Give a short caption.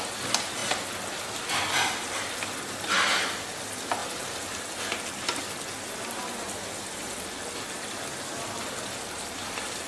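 Red curry and coconut sauce simmering in a frying pan with a steady hiss, while a spoon stirs through the chicken and fruit, giving a few short scrapes and clicks now and then.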